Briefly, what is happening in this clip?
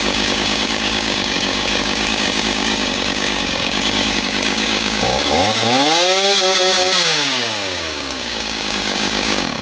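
Stihl MS290 two-stroke chainsaw (57 cc) pull-started: two short pulls on the starter cord.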